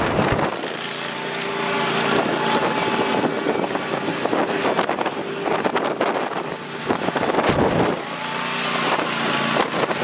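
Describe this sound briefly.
2012 Country Clipper zero-turn mower's Kohler 725 cc two-cylinder gas engine running.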